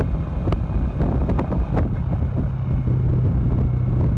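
Motorcycle engine running at road speed with heavy wind noise on the microphone; a steady engine drone comes through more clearly in the second half.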